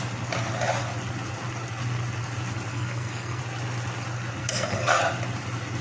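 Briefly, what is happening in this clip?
Rice and vegetables sizzling and cooking in a pan on a gas burner, with a steady low hum underneath.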